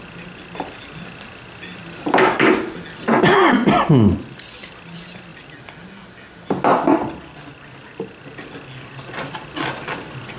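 Steel combination square clinking and scraping as it is handled, slid and set down, loudest in a cluster a third of the way in and again past halfway, with lighter taps near the end.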